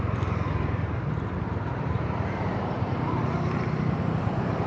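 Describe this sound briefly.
Motor scooter engine running steadily while riding along a road.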